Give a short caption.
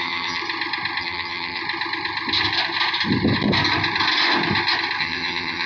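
Tractor-loader-backhoe engine idling steadily with a fast, even pulse.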